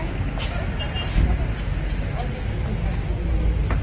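Busy street ambience: indistinct chatter of people close by over a steady low noise of road traffic.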